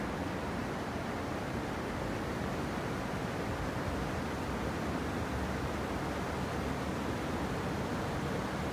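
Shallow mountain river rushing over a rocky bed and small cascades, a loud, even rush of water.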